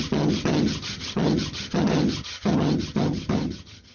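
Rhythmic scraping strokes, about two a second, each starting sharply and dying away, fading toward the end.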